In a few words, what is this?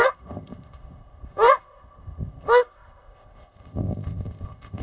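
dog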